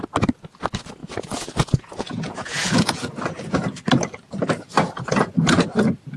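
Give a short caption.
Irregular clicks, knocks and light rattles of gloved hands working a repaired ABS/ESP hydraulic unit back into place in a car's engine bay, with metal and plastic parts tapping together.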